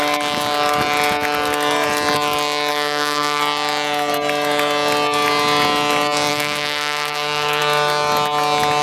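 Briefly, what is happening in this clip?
Steady drone of a red aerobatic biplane's piston engine and propeller in flight, held at one even pitch.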